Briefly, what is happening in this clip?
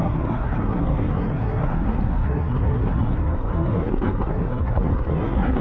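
Loud, steady wind buffeting the microphone of a camera carried by a moving rider, with road and traffic noise beneath.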